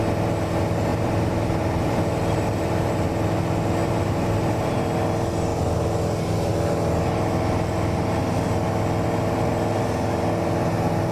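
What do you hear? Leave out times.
Mooney single-engine light aircraft's piston engine and propeller droning steadily in level flight, heard from inside the cabin.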